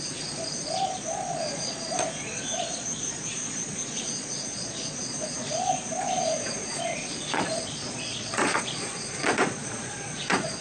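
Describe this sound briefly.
Outdoor ambience.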